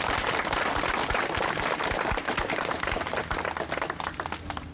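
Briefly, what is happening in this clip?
Audience applauding.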